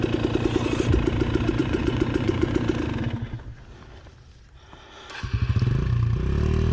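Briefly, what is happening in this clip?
Dirt bike engine idling with a steady, rapid putter.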